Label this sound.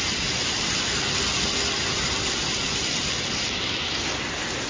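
hail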